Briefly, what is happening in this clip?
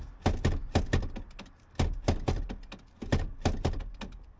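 Rapid runs of knocks and clunks in two bursts.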